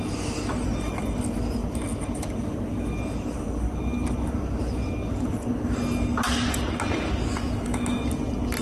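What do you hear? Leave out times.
A few faint metallic clicks and taps of a small open-end wrench working a nut on a gyroplane's rotor-head fittings, over a low steady hum.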